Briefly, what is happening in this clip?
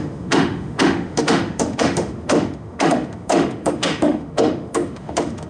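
Hammer driving nails into the wooden rafters at the roof ridge.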